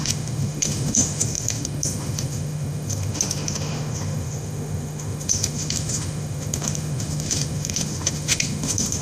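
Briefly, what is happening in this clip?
Plastic drinking straws clicking and rustling faintly as hands fit cut straw leaf pieces onto a stem, in irregular small ticks and taps with a few sharper clicks.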